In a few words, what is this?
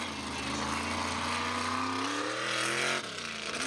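truck engine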